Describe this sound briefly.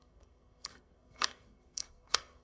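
Irregular sharp clicks and knocks, about a dozen, of a Novritsch SSP-1 airsoft pistol's slide being worked onto its frame.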